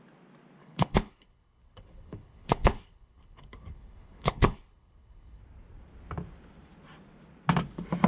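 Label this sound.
brad nailer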